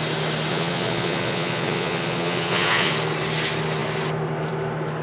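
Aerosol spray can hissing as it is sprayed through a red extension straw into an engine cylinder bore, cutting off about four seconds in.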